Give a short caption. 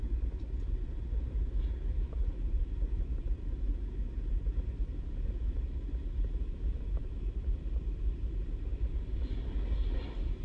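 Inside a DB Class 612 diesel multiple unit under way: a steady, heavy rumble from its diesel engines and the wheels on the track.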